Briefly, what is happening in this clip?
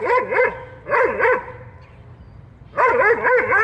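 Weimaraner barking in rapid, high-pitched yips, in four quick runs of several barks each.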